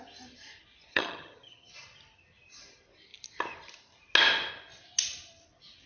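A mallet with a wooden handle struck down onto a concrete floor four times at uneven intervals, each a sharp knock; the third, about four seconds in, is the loudest.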